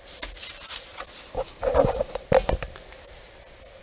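Gloved hands handling a plastic glow plug harness in an engine bay: small clicks and rustling, with one sharp knock about two and a half seconds in.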